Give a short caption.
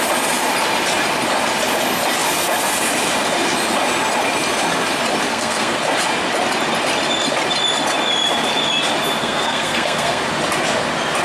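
Broad-gauge passenger coaches of a Bangladesh Railway intercity express rolling steadily past, wheels clicking over the rail joints.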